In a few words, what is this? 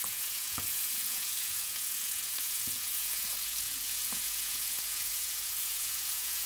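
frying food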